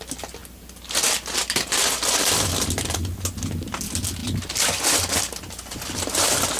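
Rustling and crinkling in bursts as cats scuffle in a plush fabric cat bed. It starts about a second in and stops about a second before the end.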